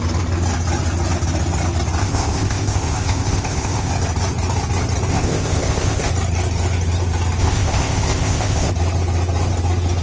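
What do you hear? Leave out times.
Built 5.9-litre V8 of a 1998 Dodge Ram 1500 race truck idling steadily with a loud, even low drone.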